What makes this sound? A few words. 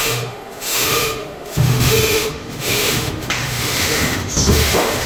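wire brush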